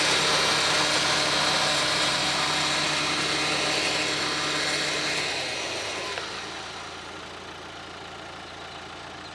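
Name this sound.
electric winch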